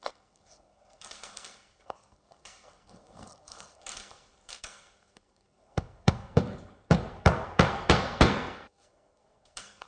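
A hammer driving nails through bitumen roofing shingle strips: about ten quick, sharp blows, three or four a second, starting about five and a half seconds in. Before the blows there is faint rustling of the strips being handled.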